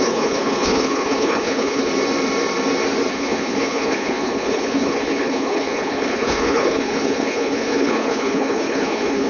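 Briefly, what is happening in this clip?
Xiaomi Mi Robot Vacuum-Mop Essential robot vacuum running while it drives across a tiled floor.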